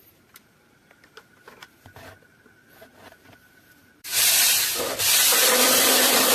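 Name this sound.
rotary drill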